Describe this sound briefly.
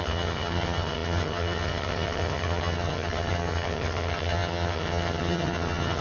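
Freightliner Class 66 diesel-electric locomotive approaching with a container freight train, its two-stroke V12 engine running with a steady low rumble.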